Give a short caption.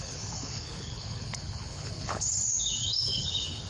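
Wild birds calling.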